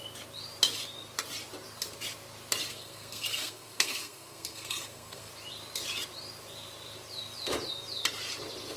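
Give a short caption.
Balado sauce sizzling in an aluminium wok while a metal spatula stirs it, with sharp clinks and scrapes of metal on the pan now and then over a steady frying hiss.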